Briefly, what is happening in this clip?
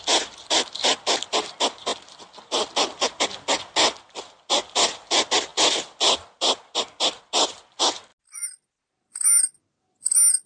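A porcupine gnawing on tree bark.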